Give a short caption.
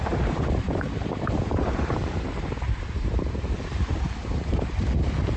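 Wind buffeting the microphone with a steady low rumble, over small waves washing onto the lake's gravel shore.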